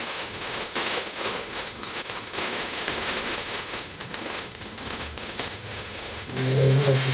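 Plastic packaging of a phone cover being peeled and crinkled by hand: a busy run of rustles and small crackles. Near the end a low, steady hum-like tone sounds for about a second.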